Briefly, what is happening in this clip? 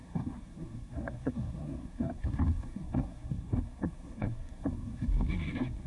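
Water sloshing and slapping against a plastic sit-on-top kayak hull at sea, with wind buffeting the microphone and frequent short knocks and taps.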